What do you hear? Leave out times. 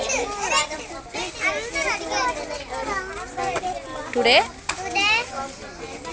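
Young children's voices.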